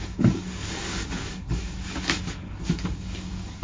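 Cardboard box covered in a cotton T-shirt being handled and shifted on a table: cloth rustling with several light knocks, and a louder thump near the end.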